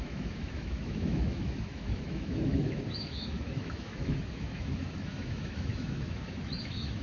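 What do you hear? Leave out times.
Thunder from cloud-to-cloud lightning rumbling low and rolling, swelling a couple of times.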